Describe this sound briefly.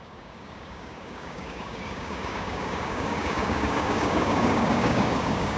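A train passing by.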